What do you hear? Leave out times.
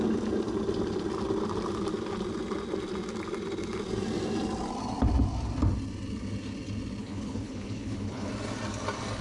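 A spatula scraping a steel mixing bowl and knocking against it as biscuit crumbs are tipped into a metal cake tin, with many short scrapes.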